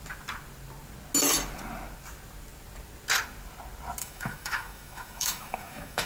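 A few short, sharp clicks and ticks from small phone parts being handled during a Nokia 3330 teardown, scattered through otherwise near silence, the loudest about a second in.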